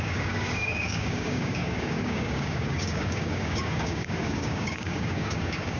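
Jeepney's diesel engine running and road noise while it drives, heard from inside the open passenger cabin, with scattered light rattles.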